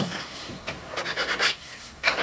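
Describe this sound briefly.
Hand-sanding black walnut with sandpaper.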